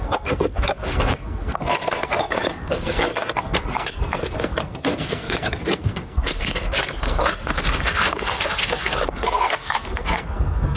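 Skincare packaging handled close to the microphone: cardboard boxes and plastic containers and ampoule strips scraping, rubbing and clicking against one another in a quick, irregular run of small knocks.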